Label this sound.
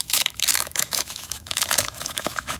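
wax paper wrapper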